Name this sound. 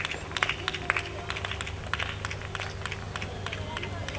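horse hooves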